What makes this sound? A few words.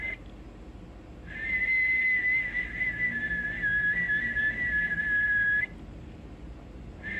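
whistling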